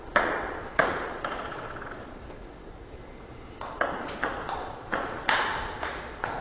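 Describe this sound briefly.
Celluloid-type table tennis ball clicking sharply on paddles and the table.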